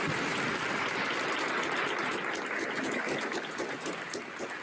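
Audience applauding, the clapping thinning out a little near the end.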